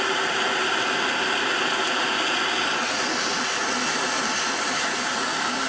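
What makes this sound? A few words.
torch flame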